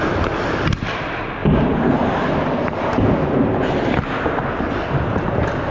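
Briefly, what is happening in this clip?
Ice hockey play on an indoor rink: a steady scraping hiss of skates on ice, broken by several sharp clacks of sticks and puck.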